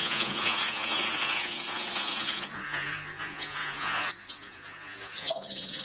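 Rapid light mechanical clicking and rattling that drops to a few separate clicks about two seconds in, then picks up again near the end.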